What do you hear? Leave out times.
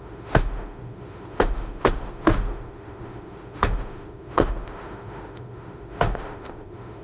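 Sharp single chopping strikes of a blade into a birch pole, irregularly spaced and about two dozen in all.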